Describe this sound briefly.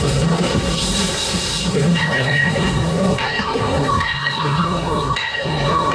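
Passenger coaches rolling past behind the Leviathan, a replica 4-4-0 steam locomotive, with a steady rumble and clickety-clack on the rails.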